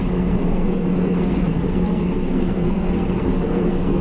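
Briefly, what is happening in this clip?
Steady hum of a rocket-engine test stand on standby before firing, a constant low tone over an even rushing noise.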